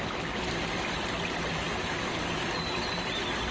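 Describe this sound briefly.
Shallow, rocky forest stream running over stones in a steady, even babble. A few brief, high, falling calls are scattered through it.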